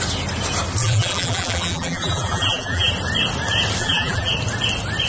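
A bird calling in a steady run of short, high chirps, about three a second, starting about one and a half seconds in, over steady outdoor background noise with a brief low rumble about half a second in.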